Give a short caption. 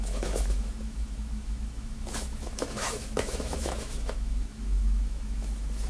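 Hands handling and turning a cardboard CD box set: soft rustles, scrapes and light taps of card against fingers, in two short flurries, over a steady low hum.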